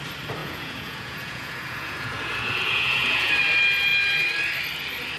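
A model train runs past close by. Its running noise grows louder and peaks about three and a half seconds in with a high whine made of several steady tones, then stops abruptly near the end.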